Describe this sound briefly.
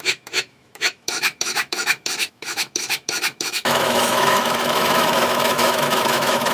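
Hand filing and sanding on toy car parts, cut together as several short stretches of rubbing.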